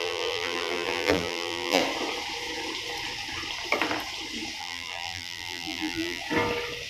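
Malpua batter frying in hot oil in a steel kadai: a steady sizzle. A few sharp clicks of a metal ladle and slotted spoon against the pan, about four times.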